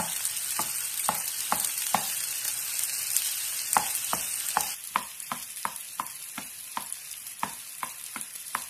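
Wooden spatula tapping and scraping in a nonstick frying pan, breaking up romanesco broccoli florets that sizzle in oil: repeated sharp taps about two a second over a steady soft sizzle, the taps coming a little faster about halfway through.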